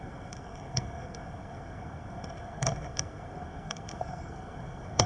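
Light, sharp clicks of steel multimeter probe tips tapping and scraping on the legs of an RS401 bridge rectifier during a diode check, about six of them scattered, the loudest near the end, over faint hiss.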